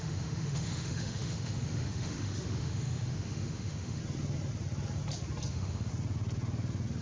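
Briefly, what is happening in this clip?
A steady low rumble like a motor running.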